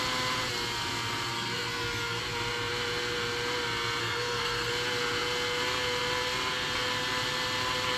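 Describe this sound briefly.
Supersport racing motorcycle engine held near full throttle at high speed, heard from onboard: a steady high engine note over wind rush.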